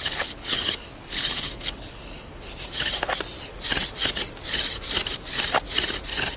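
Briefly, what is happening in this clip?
Bow drill being worked to raise an ember by friction: a wooden spindle turned back and forth in a wooden fireboard, rubbing with each push and pull of the bow.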